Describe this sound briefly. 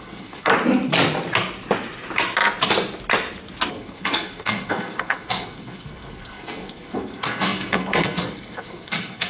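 Blitz chess being played fast: chess pieces knocked down onto the board, alternating with the buttons of a mechanical analogue chess clock being slapped, in quick irregular clicks and knocks that come in bunches.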